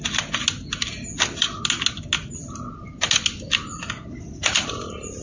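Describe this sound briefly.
Utility knife blade slitting the plastic film wrapped around an air layer: faint, irregular clicks and crackles as the film is cut and pulled.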